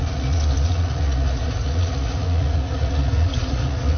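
Boiled water being poured from a pot into a large aluminium cooking pot full of raw chicken pieces, a steady splashing stream, over a steady low hum.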